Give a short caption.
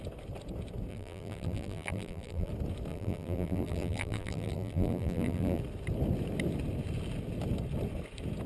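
Univega Terreno 100 hybrid bike ridden over a rough dirt track, heard from a GoPro on the bike: a steady low rumble of wind and tyres on the mic, with the bike rattling and sharp clicks and knocks over the bumps.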